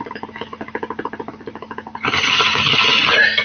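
Glass water pipe (bong) bubbling as it is drawn on: a rapid run of small bubbling pops through the water, then, about two seconds in, a louder rush of air lasting over a second.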